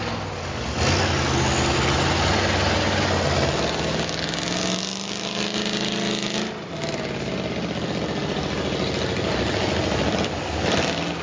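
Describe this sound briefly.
Big school bus engines revving hard under load as the buses shove against each other, the engine note rising and falling repeatedly.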